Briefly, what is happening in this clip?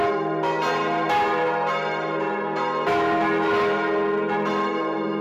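Church bells cast by the Causard foundry of Colmar, swinging and ringing inside the belfry, heard at close range.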